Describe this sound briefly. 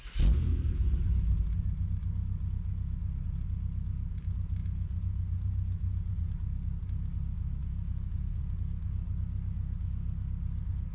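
Car engine started with the ignition key: a couple of faint clicks.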